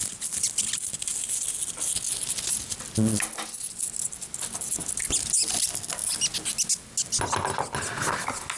sound of noisy and exotic beatle, São Sebastião da Grama - SP, Brasil - sound of noisy and exotic beatle
Paisagem Sonora:
This soundscape archive is supported by Projeto Café Gato-Mourisco – an eco-activism project host by Associação Embaúba and sponsors by our coffee brand that’s goals offer free biodiversity audiovisual content.
Recorded with a Canon DlSR 5d mark II
We apreciare a lot your visit here. Have fun! Regards
Região Sudeste, Brasil, 18 March 2022